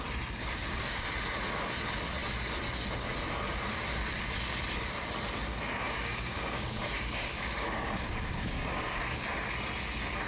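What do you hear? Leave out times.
Brazing torch flame hissing steadily as it heats a copper suction-line joint at an AC condenser's service valve, with gusty wind buffeting the microphone.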